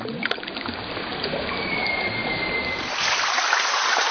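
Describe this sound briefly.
Shallow forest stream running over a riffle, a steady rush of water.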